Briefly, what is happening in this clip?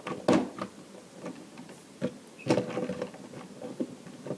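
Hard plastic parts of a Transformers Megatron action figure clicking, snapping and rattling as they are folded and pressed into truck mode, with knocks of the toy against a wooden table. The clicks come in irregular clusters.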